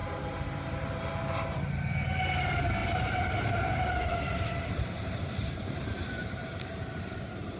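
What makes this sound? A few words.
freight train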